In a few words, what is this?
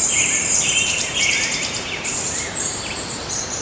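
birds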